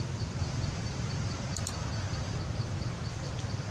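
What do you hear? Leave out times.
Forest ambience.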